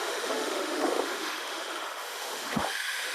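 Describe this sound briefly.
Motorbike running under way, heard from the rider's seat.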